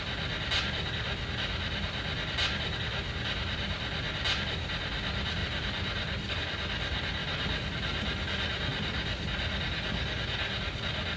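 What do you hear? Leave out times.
SB7 spirit box sweeping through radio stations.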